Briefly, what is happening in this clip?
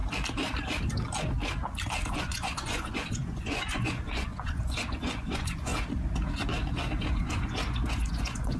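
Close-miked wet chewing of a mouthful of thick noodles in spicy sauce: a dense, continuous run of sticky mouth clicks and smacks.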